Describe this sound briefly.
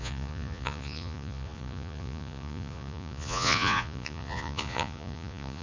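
A spoon scraping and clinking against a steel bowl as thick, oily masala paste is spooned onto fried tilapia pieces.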